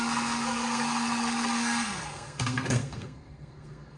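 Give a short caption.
Handheld electric heat gun running with a steady fan hum and rush of air.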